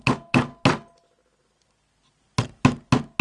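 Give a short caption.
A hammer striking a steel punch held upright on leather over a stone slab, punching holes and setting eyelets.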